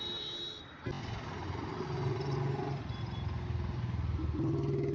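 Royal Enfield Bullet 350 single-cylinder engine running through a long Punjab silencer as the bike rides along the road. The exhaust note jumps louder about a second in and rises in pitch as the bike accelerates, then holds steady.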